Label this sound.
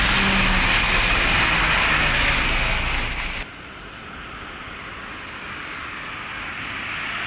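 road traffic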